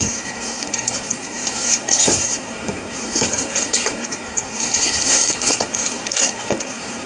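Plastic mailer bag being handled and opened: scattered rustles, crinkles and small clicks, the sharpest about six seconds in.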